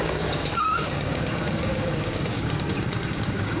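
Motorcycle engines running, a dense, steady sound with rapid firing pulses. A short high chirp comes about a second in.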